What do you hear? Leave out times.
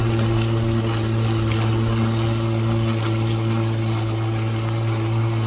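Stihl 235 battery lawn mower's electric motor running steadily with a constant hum as it is pushed through grass, cutting it.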